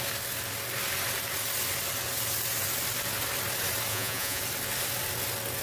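Stir-fried noodles sizzling in a wok on high heat as a spatula tosses and mixes them with the freshly added sauce, over a steady low hum.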